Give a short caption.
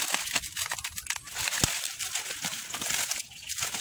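Dry corn leaves and husks rustling and crackling as a person pushes through the cornstalks and handles the ears, with many small sharp crackles.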